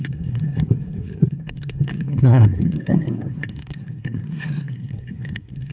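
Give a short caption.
Muffled underwater sound from a camera held under the sea: water rumbling and gurgling around it, with scattered clicks.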